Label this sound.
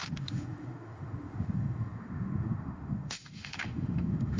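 rifle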